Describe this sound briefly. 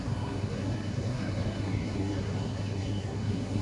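Steady low hum and rumble of an underground metro station concourse, with faint high tones now and then.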